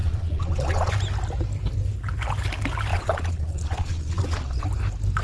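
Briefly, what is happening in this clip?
Shallow pond water splashing and sloshing in irregular strokes as a person wades through it and works a large aluminium pot through the water.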